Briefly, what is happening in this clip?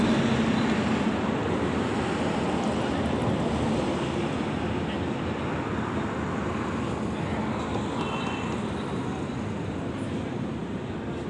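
Steady road traffic noise.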